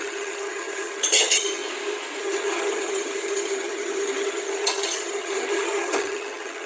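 Metal spoons and serving utensils clinking against stainless steel twice, over a steady machine hum, with two low thumps.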